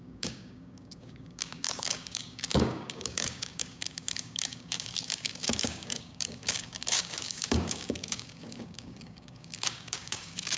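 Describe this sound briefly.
Crinkling, crackling and tearing of the plastic wrap and sticker strips being peeled off an L.O.L. Surprise ball, with sharp clicks of fingers on the plastic.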